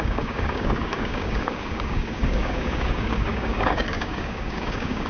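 Mountain bike riding fast over a rocky trail: tyres rolling and crunching over rock and the bike rattling, with a constant stream of small knocks and wind rumbling on the action camera's microphone.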